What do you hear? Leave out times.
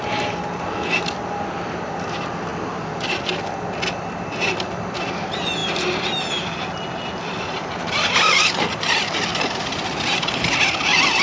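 1/10-scale RC crawler driving: its electric motor and gears whine while the tyres scrape and grind over the course.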